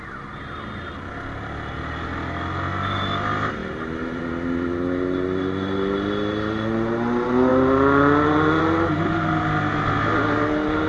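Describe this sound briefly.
Motorcycle engine pulling through the gears on the move.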